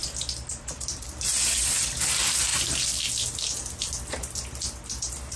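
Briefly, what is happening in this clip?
Water from a kitchen tap running and splashing into a sink in several spurts, with small knocks between them.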